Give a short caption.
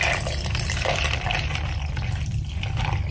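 Canned root beer poured into a plastic cup over ice.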